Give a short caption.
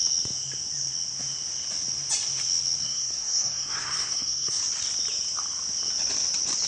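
A steady, high-pitched insect chorus, with a few brief knocks scattered through it.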